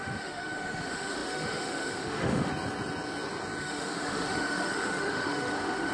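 Airliner turbine noise running steadily, a constant high whine over a broad rumble, with a brief louder burst of noise nearly two and a half seconds in.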